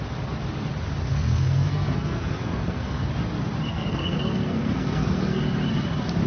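Road traffic: a steady low engine rumble that swells as a vehicle passes about one and a half seconds in, with two short high tones later on.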